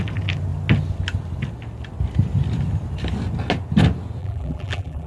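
Scattered light clicks and knocks over a faint low hum, with one louder knock about four seconds in.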